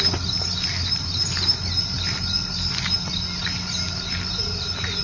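Insects trilling steadily at a high pitch, with short bird chirps now and then and a low steady rumble underneath.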